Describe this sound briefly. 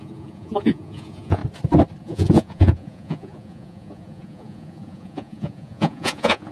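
Steel kitchenware clinking and knocking around a steamer pot: a dozen sharp clatters.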